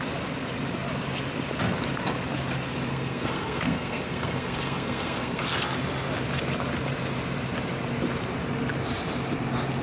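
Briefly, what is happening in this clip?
Off-road 4x4 engines idling, a steady low hum under faint background voices.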